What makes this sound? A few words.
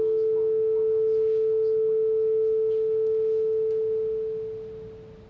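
theremin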